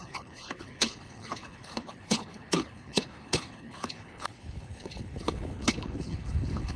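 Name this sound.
chopping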